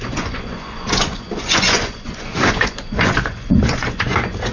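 Footsteps scraping and crunching over rubble on the floor of a burnt-out room, about six uneven steps.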